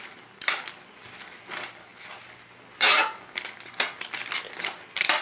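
A cooking utensil scraping and clanking against a metal wok as it stirs a wet mix of seafood and leafy greens. It comes in a handful of separate strokes, the loudest about two and a half seconds in.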